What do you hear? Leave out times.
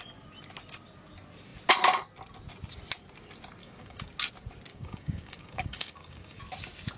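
Fresh pumpkin stems being snapped into short pieces and peeled of their stringy skin by hand: scattered crisp snaps and clicks.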